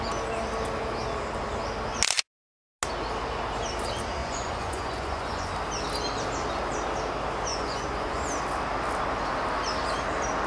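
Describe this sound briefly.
Outdoor background hiss with many short, thin, high-pitched chirps of small birds scattered throughout.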